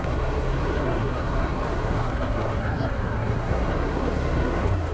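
A vehicle engine running steadily at a fairly even pitch.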